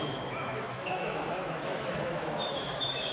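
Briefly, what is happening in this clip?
Table tennis ball clicking off rubber paddles and the table in a rally.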